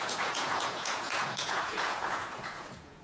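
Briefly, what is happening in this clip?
Congregation applauding after a solo.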